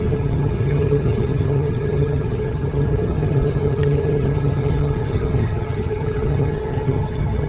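Queensland Rail NGR electric multiple-unit train running at speed, heard from inside the carriage: a steady low rumble with a steady mid-pitched whine over it.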